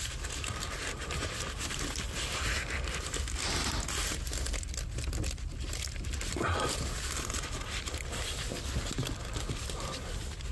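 Crinkling and rustling of pipe lagging being handled and fitted around caravan water pipes, with scattered small clicks and one louder moment about six and a half seconds in.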